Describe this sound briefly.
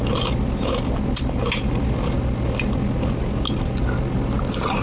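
Close-miked eating sounds from a person eating rice and vegetable curry: wet chewing and mouth smacks with sharp clicks of a metal spoon against the dish.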